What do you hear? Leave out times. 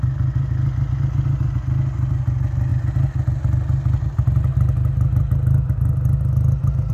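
1963 Triumph Twenty One (3TA) 350 cc parallel-twin engine running at a steady idle.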